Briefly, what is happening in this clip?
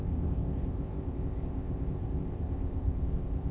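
Steady low rumble of aircraft cabin noise in flight: engine and airflow noise heard from inside the cabin.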